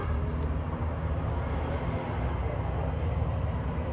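Steady road traffic noise: a low engine rumble with a rushing hiss, holding at an even level throughout.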